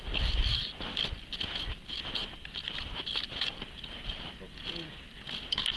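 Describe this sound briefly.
Footsteps crunching through snow, a string of irregular crackling steps.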